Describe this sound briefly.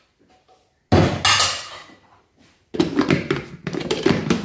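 A metal spoon clattering and scraping against a saucepan as sauce is ladled out.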